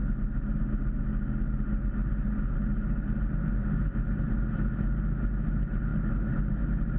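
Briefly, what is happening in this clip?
Ford Mustang cruising at highway speed, heard from inside the cabin: a steady engine drone under constant road and tyre noise.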